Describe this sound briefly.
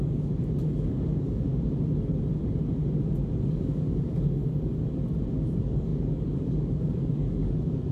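Steady in-flight cabin noise of an Airbus A321neo with CFM LEAP-1A engines: a constant low rumble of airflow and engines, heard from a window seat.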